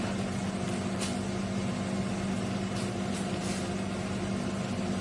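A steady low machine hum, with a few faint clicks.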